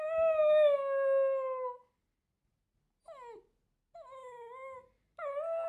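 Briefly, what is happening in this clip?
Domestic dog howling.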